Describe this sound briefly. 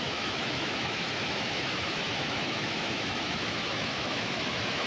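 Waterfall water rushing steadily over rock ledges.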